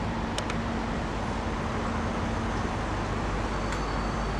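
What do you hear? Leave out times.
A Class 37 diesel-hauled test train pulls slowly out. The locomotive's English Electric diesel engine gives a steady hum over the rumble of the train moving on the track.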